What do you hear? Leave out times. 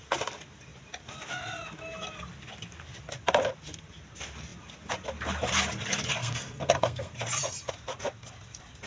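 Chickens clucking.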